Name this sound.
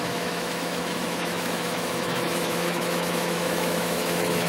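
boat engine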